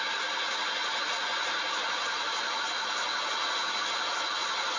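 Machine-shop machinery running steadily, a continuous whine over an even hiss.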